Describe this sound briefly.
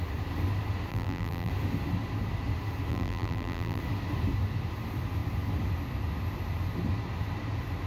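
Passenger train running along the track: a steady rumble of wheels on rail, with a faint high steady tone above it.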